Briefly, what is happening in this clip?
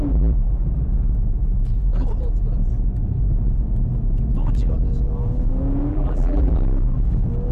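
Nissan Fairlady Z NISMO's twin-turbo 3.0-litre V6 heard from inside the cabin under hard acceleration, its note climbing in pitch and dropping back at each upshift several times, over a heavy low rumble.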